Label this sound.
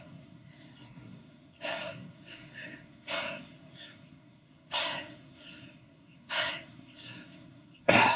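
breathing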